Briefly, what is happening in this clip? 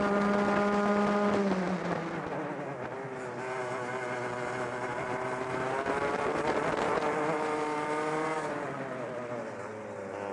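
Two-stroke racing kart engine at racing speed, heard onboard.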